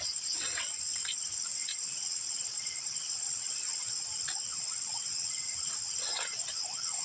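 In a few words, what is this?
crickets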